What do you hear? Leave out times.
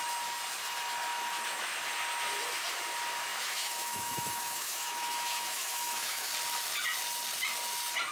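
High-velocity pet dryer blowing air through its hose and nozzle onto a wet dog's coat: a steady airy hiss with a steady whine from the blower motor.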